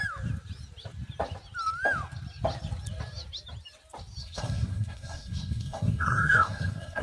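Common babbler calling at its nest: a short whistled note that rises then falls, repeated about four times, with a longer gap in the middle. Under the calls are scattered rustling clicks and an uneven low rumble that grows louder in the second half.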